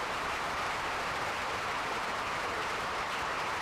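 An audience applauding, loud enough to overload the recording into a steady, harsh hiss.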